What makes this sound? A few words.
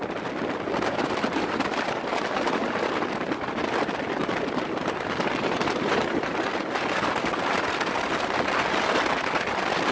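vehicle wind noise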